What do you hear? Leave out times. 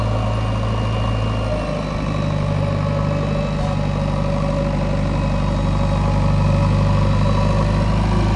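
JCB 3DX backhoe loader's diesel engine running steadily under throttle, its note stepping up and down as it moves.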